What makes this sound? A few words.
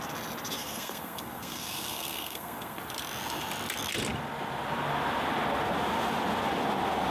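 door knock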